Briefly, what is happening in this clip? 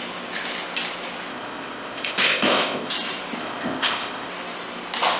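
A few sharp knocks and clinks.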